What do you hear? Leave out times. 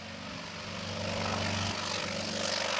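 Grumman FM-2 Wildcat's Wright R-1820 nine-cylinder radial engine and propeller at full takeoff power, growing louder as the fighter rolls and lifts off toward the listener.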